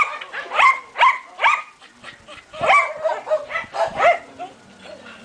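A dog barking: about six short barks in the first four and a half seconds, each one jumping up in pitch and then dropping, before the barking stops.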